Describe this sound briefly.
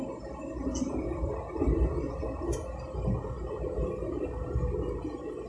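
Road and engine noise inside a moving car's cabin: a steady low rumble, with a few faint ticks.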